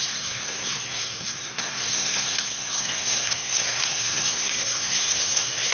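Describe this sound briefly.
Dry vine stalks and leaves rustling and cracking as they are pulled up and gathered by hand, scattered sharp clicks over a steady high hiss.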